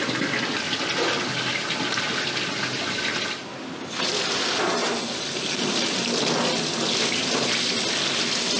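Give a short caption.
Kitchen sounds.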